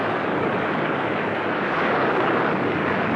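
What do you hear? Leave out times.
Ocean surf breaking on a sandy beach.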